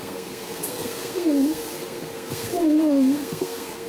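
Two short, wavering vocal sounds, a brief one about one and a half seconds in and a longer one about three seconds in, over a faint steady hum.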